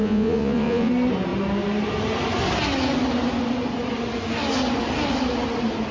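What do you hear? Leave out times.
IndyCar's 2.2-litre twin-turbo V6 racing engine at full speed passing on the front straight: pitch climbing as it approaches.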